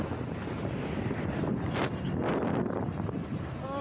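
Wind buffeting the microphone on a moving motorcycle, over a steady low rumble of engine and road noise, with two brief louder surges in the middle.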